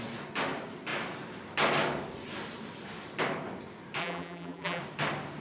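Chalk writing on a blackboard: about ten short, sharp strokes and taps of the chalk against the board as words are written out, each with a brief ring of room echo.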